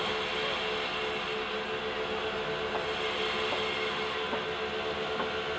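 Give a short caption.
Sawmill saw running steadily and cutting a squared timber as it is pushed through: a loud, even machine hum with a constant pitch and a few light ticks.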